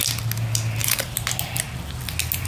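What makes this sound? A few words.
wrapper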